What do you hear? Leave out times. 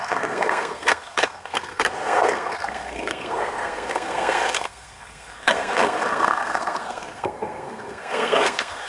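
Skateboard wheels rolling over concrete ramps and transitions, the rumble swelling and fading as the board carves, with sharp clacks of tail pops and board landings scattered throughout.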